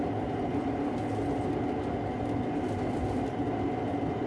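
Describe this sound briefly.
Metal lathe running steadily while a single-point tool cuts a coarse thread into a metal bar.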